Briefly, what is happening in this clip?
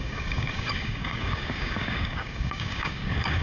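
Skis running downhill over snow with a steady hiss and scrape, under a low rumble of wind on the body-worn action camera's microphone. Scattered sharp knocks and clatters come through the descent.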